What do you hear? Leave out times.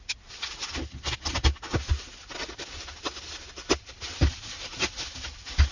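Bubble wrap and plastic packaging crinkling and rustling as a package is unwrapped by hand, with sharp clicks and knocks as the plastic paint edger and its rollers are handled and set down on the bench.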